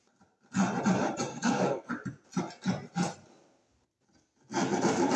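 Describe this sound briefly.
Hand keyhole saw cutting wood in quick back-and-forth strokes, widening a cut-out for a metal electrical box, with two brief pauses in the sawing.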